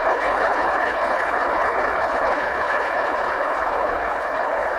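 Freight train of tank wagons rolling along the track: a steady rolling noise from the wagons' wheels on the rails, easing off slightly near the end.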